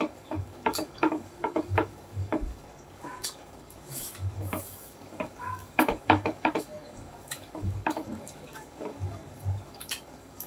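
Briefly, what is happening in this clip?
Close-up eating sounds from two people eating pork leg with their hands: chewing and mouth smacking, heard as irregular sharp clicks, some in quick clusters, with occasional soft low thumps.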